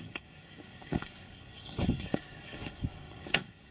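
A few short, sharp clicks and rustles about a second apart over faint outdoor background. They are handling and movement noise from someone walking through a garden with a handheld camera.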